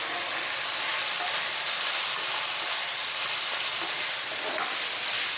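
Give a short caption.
Chicken and vegetables sizzling steadily in a hot nonstick wok while a wooden spatula stirs and tosses them, with scattered knocks and scrapes of the spatula against the pan.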